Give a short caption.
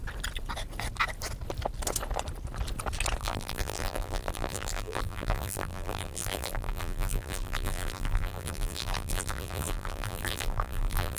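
Close-miked eating sounds: wet chewing and a dense run of irregular mouth-smacking clicks as chicken and gravy-soaked fried rice are eaten by hand, over a low steady hum.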